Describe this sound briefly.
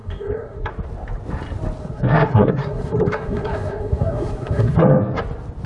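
Hex nuts with split lock washers being spun on by hand onto carriage bolts through a steel bracket plate: small metallic clicks and scrapes.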